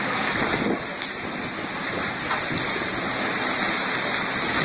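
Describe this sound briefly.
Heavy downpour: rain pouring onto pavement as a steady, dense hiss.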